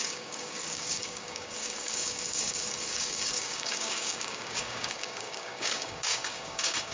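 Soft crinkling and rustling as cats play with a crinkly trash toy on a quilted bedspread, with a few sharper, louder crackles near the end.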